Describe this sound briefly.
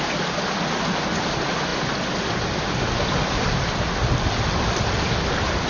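River water flowing and lapping against a concrete bank, a steady rushing.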